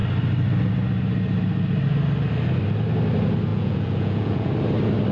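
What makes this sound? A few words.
car engine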